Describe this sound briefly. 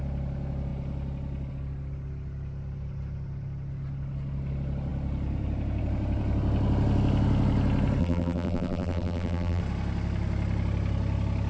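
Small three-cylinder-class diesel engine of a John Deere 26G mini excavator idling steadily.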